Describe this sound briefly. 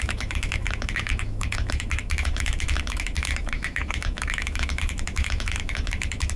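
Continuous fast typing on a mechanical keyboard fitted with dye-sublimated PBT keycaps: a dense, unbroken run of keystroke clacks.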